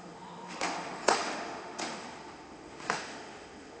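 Beach tennis paddles striking the ball in a rally: four sharp hits, the loudest about a second in, each echoing briefly in a large indoor hall.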